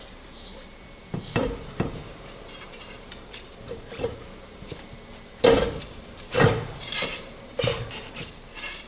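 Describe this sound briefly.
Irregular metal clanks and clinks as a heavy aluminium truck wheel and tyre are worked onto the steer-axle hub, some strikes ringing briefly.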